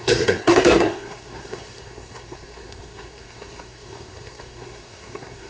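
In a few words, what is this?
simmering pot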